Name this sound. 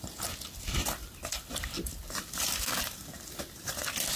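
footsteps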